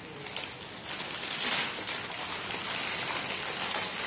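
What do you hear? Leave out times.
Dry, crisp kori rotti (thin rice-wafer sheets) crackling as they are broken and handled: a run of small crackles.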